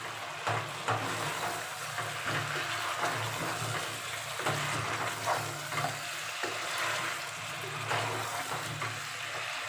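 A spatula stirring chunks of mutton and potatoes in spiced gravy in a pressure cooker, scraping and knocking against the pot with a steady sizzle of frying underneath. There is a sharp knock right at the start, and a low steady hum runs throughout.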